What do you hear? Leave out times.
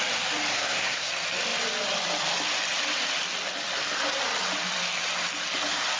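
Chicken and potato pieces sizzling steadily in a thick masala in a nonstick kadai, while a wooden spatula stirs and scrapes them with small irregular clicks.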